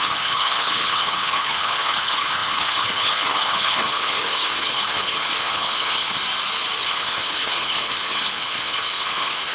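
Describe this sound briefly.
Horizontal band sawmill cutting a pine log: a steady hissing, whining blade noise over machine running.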